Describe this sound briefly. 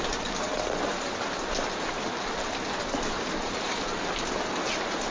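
A steady, even hiss like falling rain, with a few faint scattered clicks and knocks.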